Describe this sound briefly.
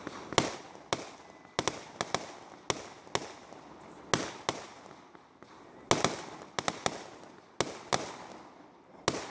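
Aerial firework shells bursting in a rapid, continuous string.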